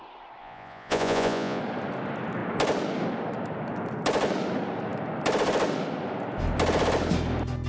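AR-15 rifle with a bump fire stock firing five short bursts of rapid shots, a little over a second apart, each trailing off in echo.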